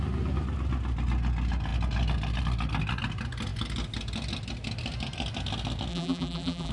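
Classic American muscle car's engine rumbling at low revs as it drives slowly past, with a deep, even burble that eases off as the car moves away.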